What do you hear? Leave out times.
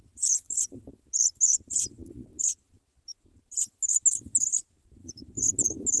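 African pipit nestlings begging: rapid runs of thin, very high-pitched calls in irregular bursts, over soft rustling in the grass nest.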